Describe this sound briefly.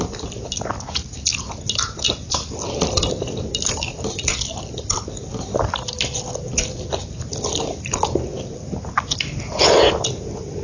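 Close-miked chewing and wet mouth sounds of a person eating rice and fish curry, with many scattered short clicks.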